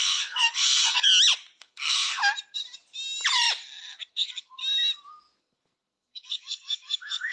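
Indian ringneck parakeet screeching and chattering in loud, high-pitched squawks with sharp rising and falling glides. After a short pause it gives a fast run of short repeated chirps near the end.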